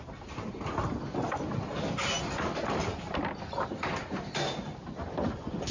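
Nelore cattle moving in a livestock handling chute: irregular knocks and clatter of hooves and bodies against the chute, with a few louder bangs about halfway through and near the end.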